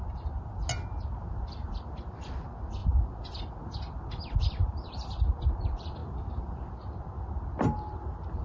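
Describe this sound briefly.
Metal serving utensils clinking now and then against plates and a pot as food is served.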